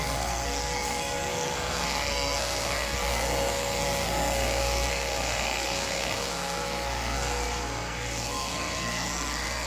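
Electric dog grooming clipper fitted with a #4 blade running with a steady buzz as it clips a West Highland White Terrier's coat under the neck, against the grain.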